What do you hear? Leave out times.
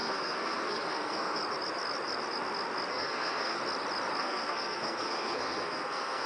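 Insects chirring in a steady high-pitched trill with a fast, even pulse, over a constant background hiss.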